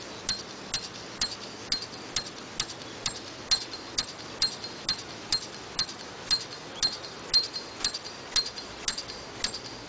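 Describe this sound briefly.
Peg hammer striking a Snow Peak Solid Stake 60 forged steel tent peg, driving it into hard stony ground.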